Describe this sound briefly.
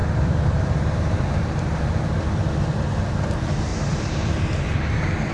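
Bus engine and tyre noise heard from inside the driver's cab at highway cruising speed: a steady low drone.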